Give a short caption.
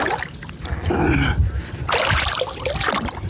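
Lake water sloshing, splashing and trickling around a man wading chest-deep as he pulls a hooked carp out of the weeds, in several irregular bursts.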